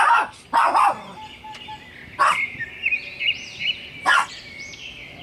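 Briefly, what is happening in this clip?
Shih Tzu puppy barking in short, sharp yaps, about a dozen at irregular gaps: its noisy morning wake-up barking.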